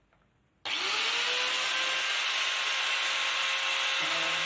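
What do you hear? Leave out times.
Angle grinder converted into a saw cutter.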